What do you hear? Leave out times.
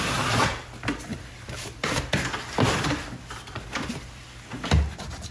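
Pasted cork wallpaper being rubbed and shifted against the wall to fit an off-plumb corner: scratchy rubbing strokes with scattered light knocks.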